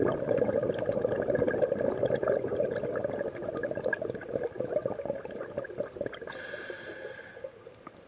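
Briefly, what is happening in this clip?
Scuba diver breathing through a regulator underwater: a short hiss on each inhale.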